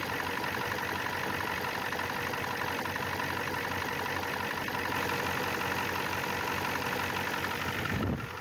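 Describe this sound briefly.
Ford 7.3-litre IDI turbo-diesel V8 of a 1994 F250 idling steadily.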